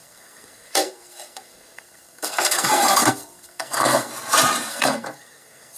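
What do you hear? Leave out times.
A vintage Knapp Monarch Redi-Baker chrome toaster oven and its metal baking pan being handled: irregular metal clinks and clacks mixed with short scrapes.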